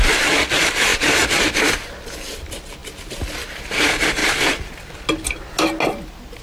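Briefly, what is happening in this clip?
Paintbrush strokes scraping on wood, with a few sharp clicks.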